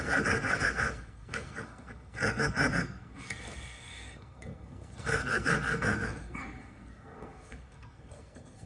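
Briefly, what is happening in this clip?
Coping saw cutting the waste out of a dovetail socket in timber.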